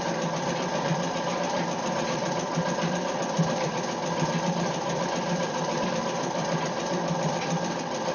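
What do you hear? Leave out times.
Vintage black sewing machine running continuously as it stitches heavy fabric.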